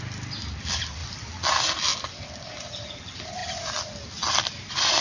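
Fingers pressing and spreading thick lentil-and-rice batter across an iron kadai, heard as a few short wet patting bursts.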